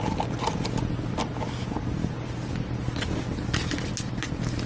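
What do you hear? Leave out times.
Paper drip-coffee filter bag being handled.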